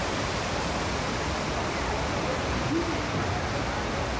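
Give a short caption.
Steady, even rushing of a large indoor waterfall cascading down a planted artificial mountain.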